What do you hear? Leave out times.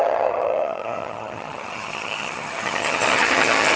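Amtrak Cascades Talgo train led by an EMD F59PHI diesel locomotive passing at speed.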